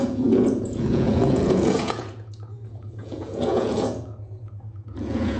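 Rushing, splashing water coming in three surges, over a steady low hum.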